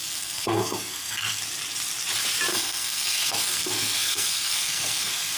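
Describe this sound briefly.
Ground chicken and onions sizzling in oil in a steel kadai, with a steel ladle scraping and knocking against the pan as it is stirred.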